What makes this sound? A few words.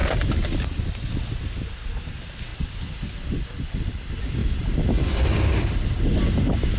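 wind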